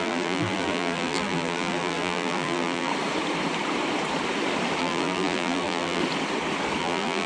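Small mountain creek running steadily over a rocky riffle, an even rushing of water.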